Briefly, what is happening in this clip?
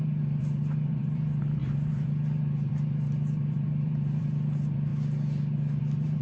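A steady low hum.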